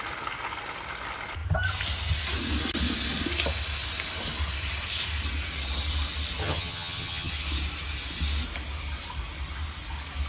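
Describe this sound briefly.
Water running and splashing, like a tap or poured water, steady but changing abruptly several times.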